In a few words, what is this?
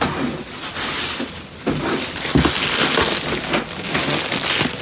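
plastic bag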